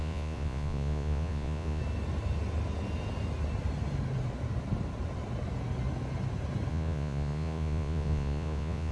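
A 2006 Nissan Maxima's 3.5-litre V6 (VQ35DE) held at a steady fast idle of about 2,500 to 3,000 rpm, heard from inside the cabin, its revs wavering slightly. The engine is being held up in revs to push trapped air out of the cooling system after a radiator swap.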